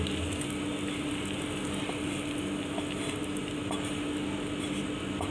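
Thick cooked apple jam being tipped from a pan into a glass bowl: faint soft clicks from the utensil and pan about one and a half, three and a half and five seconds in, over a steady low hum.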